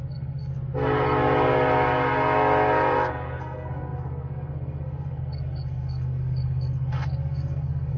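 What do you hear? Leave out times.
Union Pacific SD70AH diesel locomotive approaching slowly, its engine drone growing louder, as it sounds its air horn in two long blasts.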